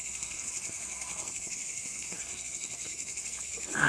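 Chorus of night crickets, a steady, fast-pulsing high trill. A short, louder noise comes about four seconds in.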